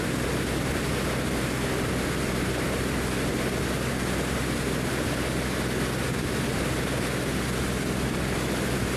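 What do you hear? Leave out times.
Riverboat's engine droning steadily with a low hum, under a constant rush of wind and water past the moving hull.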